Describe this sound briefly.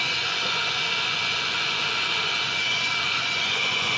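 Electric heat gun blowing steadily, its fan running with a fixed whine, aimed at the frost-choked evaporator coil of a freezer to melt the ice.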